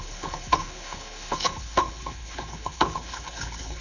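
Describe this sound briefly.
Wooden spatula stirring and scraping a paneer and onion filling around a stainless steel pan.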